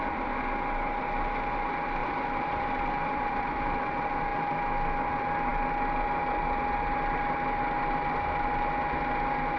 Schiemond, Rotterdam, Netherlands - Underwater recording
Underwater recording using 2 hydrophones. Vessels of different sizes